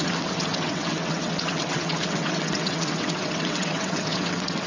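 Crabs simmering in a pan of thick sauce: a steady bubbling hiss scattered with small pops, over a low steady hum.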